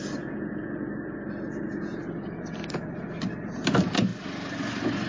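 Steady low hum inside a car's cabin, with a quick cluster of sharp clicks about four seconds in.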